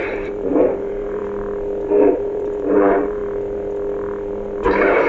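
Lightsaber sound board (NBv3) in a Graflex 2.0 hilt playing its steady electric blade hum, rising into swing swooshes about four times as the lit blade is swung, the last near the end sharper and brighter.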